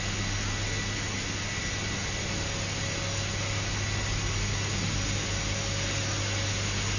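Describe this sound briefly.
Steady drone of power-plant ash-handling machinery: a low hum under a hiss.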